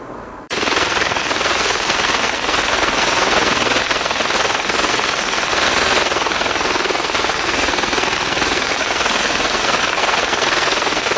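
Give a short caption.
Bell Boeing V-22 Osprey tiltrotor, its two Rolls-Royce T406 turboshaft engines and big rotors running loud and steady with a deep rumble beneath.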